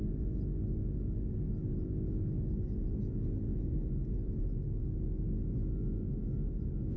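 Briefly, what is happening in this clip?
Airbus A330 taxiing, heard inside the cabin: a steady low rumble from the engines at taxi power and the rolling gear, with a few steady hum tones over it.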